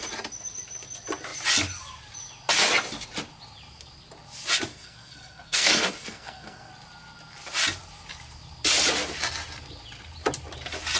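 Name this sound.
shovel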